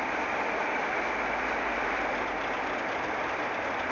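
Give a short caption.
Railway rotary snowblower working through a deep drift, its cutter head blasting a plume of snow clear of the line: a steady rushing noise with no change in level.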